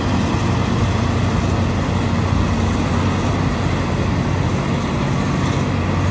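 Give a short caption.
Terex RH170 hydraulic mining front shovel's diesel engines and hydraulics running steadily and heavily while it digs and swings.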